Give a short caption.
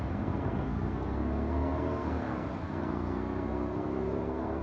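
Road traffic on the street below the walkway.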